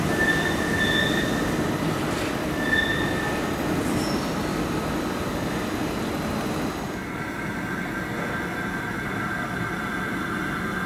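An ICE high-speed train rumbling slowly into a station, its wheels squealing briefly twice on the curved track and points. After a cut, a DB class 412 ICE 4 arriving with a steady whine.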